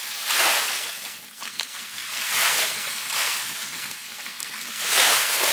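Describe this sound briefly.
Sea waves washing onto a rocky shore, surging and falling back in several swells.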